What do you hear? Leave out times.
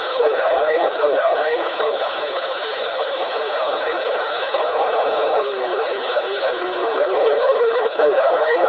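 Steady, narrow-band hiss like radio static.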